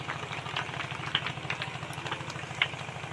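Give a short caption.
A steady low engine-like drone runs throughout.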